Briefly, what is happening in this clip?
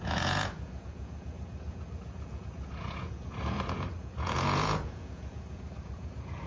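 Fishing boat's Nissan V10 diesel engine idling with a low steady rumble, its throttle blipped into several short revs that come out as louder, rougher bursts from the exhaust stack, which puffs black smoke.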